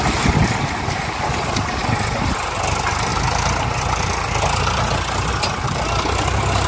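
Diesel farm tractor engine running steadily as it pulls a trailer through deep mud.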